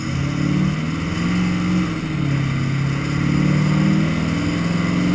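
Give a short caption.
Duramax LBZ 6.6-litre V8 turbodiesel with an aftermarket Danville Performance VGT turbo, heard from the pickup's bed, running at low speed with its pitch stepping up and down.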